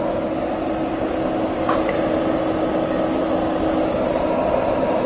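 SMART UX80 projector's cooling fan running steadily through its post-shutdown cool-down, with a faint steady tone over the whir. It winds down and stops near the end as the projector drops into standby.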